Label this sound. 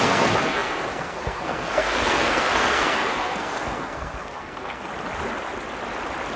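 waves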